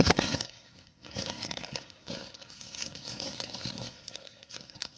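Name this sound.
plastic bag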